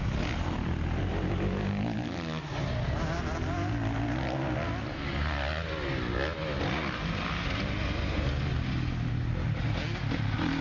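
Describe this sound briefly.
Motocross bikes' engines revving up and down as they ride the dirt track and its jumps, several engines overlapping with the pitch rising and falling continually.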